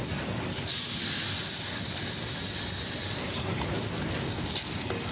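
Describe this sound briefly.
Vande Bharat Express train running at speed, a steady running noise heard inside the coach.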